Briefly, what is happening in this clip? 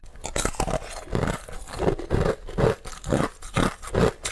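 Close-miked crunching and chewing of a frozen purple ice bar: a steady run of crisp bites and crunches, one after another.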